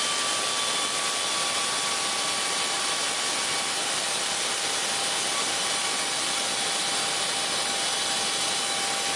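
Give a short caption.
Tiernay TT10 small gas turbine running steadily while driving a generator: an even, loud rush of air with a few steady high whining tones.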